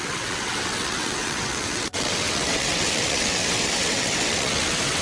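Swollen mountain stream rushing white over boulders: a steady rush of water, with a brief break about two seconds in.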